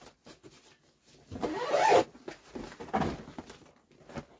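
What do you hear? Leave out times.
Zipper on a Titleist golf carry bag being pulled along its track in several strokes.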